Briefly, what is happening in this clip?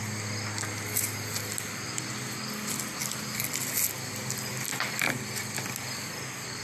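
Outdoor ambience of insects chirring steadily over a constant low hum, with a few short knocks and taps.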